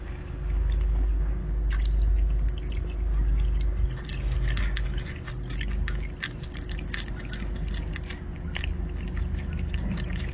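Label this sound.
cat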